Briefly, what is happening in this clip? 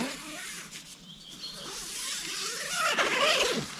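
Wild birds singing, short high whistles and chirps.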